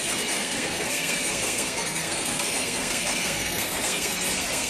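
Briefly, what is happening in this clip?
Express passenger train passing at speed over a railway bridge.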